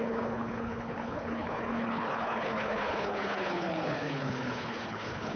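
A pair of propeller aircraft flying past in formation. Their engine drone holds a steady pitch, is loudest about two seconds in, then slides down in pitch over the next two seconds as they pass and move away.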